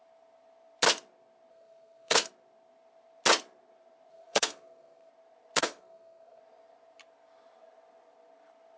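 KJ Works Xcelerator Hi-Capa gas blowback airsoft pistol firing five single shots about a second apart, each a sharp crack with the slide cycling.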